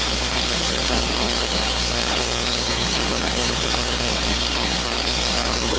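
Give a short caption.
Steady low electrical mains hum at a low level.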